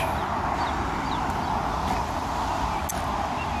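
Steady outdoor background noise with faint chirps, and one sharp click about three seconds in.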